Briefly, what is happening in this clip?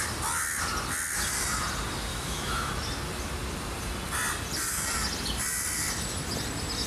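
Crows cawing in quick runs of several harsh calls, three runs in all, over steady outdoor background noise.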